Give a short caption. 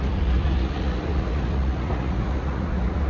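Steady low rumble of city street traffic, without a distinct single vehicle standing out.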